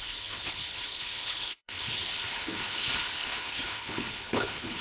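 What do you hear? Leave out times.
Chopped garlic and onion sizzling in olive oil and melting butter in a pot, stirred with a wooden spoon that scrapes and knocks against the pot many times.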